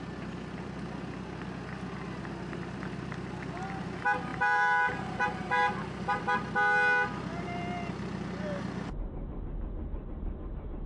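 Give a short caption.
Car horns honking in short toots.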